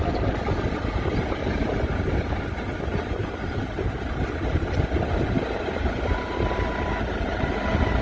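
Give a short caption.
Clark forklift engines running at low speed.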